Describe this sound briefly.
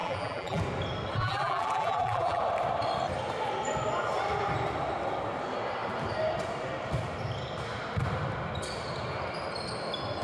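Indoor volleyball rallies: the ball being struck and bouncing on a hardwood gym floor, with players' shouted calls and the echo of a large hall.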